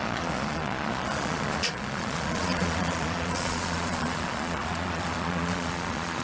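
Steady outdoor background of distant road traffic, with one sharp click about one and a half seconds in.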